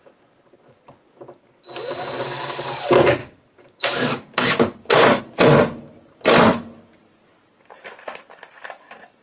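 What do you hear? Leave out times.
Cordless drill driving screws into the wooden window support frame.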